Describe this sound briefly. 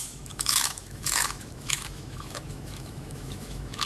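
Siberian husky chewing a very crunchy treat.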